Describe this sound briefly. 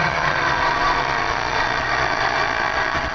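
Motorcycle engine running hard on track.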